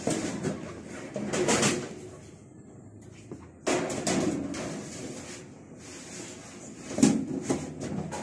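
Sheet-metal panels of a steel cabinet drawer being handled and fitted together by hand, scraping and knocking in irregular bursts. A sudden louder knock about three and a half seconds in, and sharp clanks near the end.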